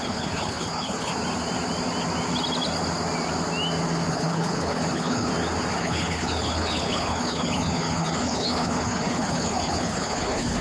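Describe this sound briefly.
Outdoor rural ambience: a steady high-pitched insect chorus, with frequent short bird chirps in quick runs.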